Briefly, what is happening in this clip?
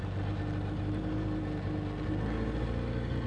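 Outboard motor of a wooden fishing boat running steadily under way, with water washing along the hull.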